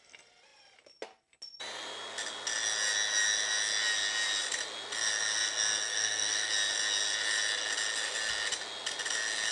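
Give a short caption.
Angle grinder grinding down weld beads on a steel rectangular tube: a steady high whine with the scrape of the disc on metal.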